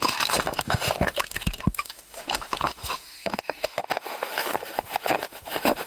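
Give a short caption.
Water splashing and bubbling.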